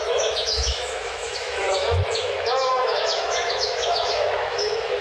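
Many small birds chirping busily: quick, short downward-sweeping chirps, overlapping and repeating throughout.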